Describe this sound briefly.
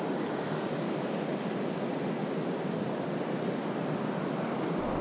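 Small waves breaking and washing up a sandy beach in a steady hiss of surf.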